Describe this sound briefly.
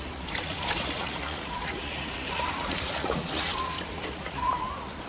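Steady rush of Brooks Falls, the river pouring over the falls.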